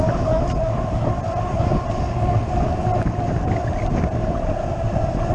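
Wind buffeting and rolling rumble picked up by a camera on a moving bicycle riding on a concrete velodrome track, with a steady mid-pitched hum running through it.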